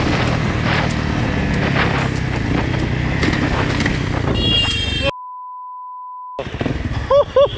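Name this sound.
siren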